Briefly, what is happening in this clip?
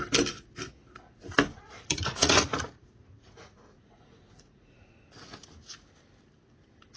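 Jeweller's saw cutting through a piece of metal on a wooden bench peg.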